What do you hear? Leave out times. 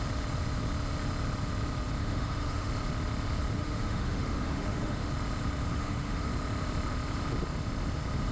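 Small 49cc four-stroke engine of a motorized beach cruiser running steadily at a leisurely cruising pace. It is a new engine being broken in.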